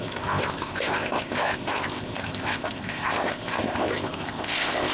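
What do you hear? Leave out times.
Hands splashing and scooping through shallow muddy water, stirring up the mud: a long run of irregular splashes and trickles.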